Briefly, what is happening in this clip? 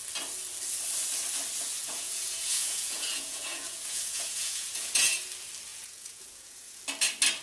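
Shredded vegetables coated in ketchup and Schezwan sauce being stir-fried in a wok: a metal spatula scrapes and knocks against the pan.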